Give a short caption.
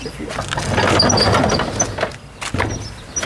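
Old weathered wooden barn door scraping and rattling as it is pulled open by its handle, in three rough bursts with sharp knocks between them.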